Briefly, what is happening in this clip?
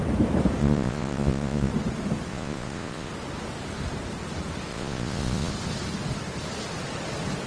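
Wind buffeting the microphone outdoors.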